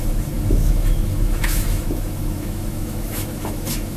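Felt-tip marker writing on a whiteboard: a few short stroke sounds, one about one and a half seconds in and two close together near the end, as words are written and a long line is drawn across the board.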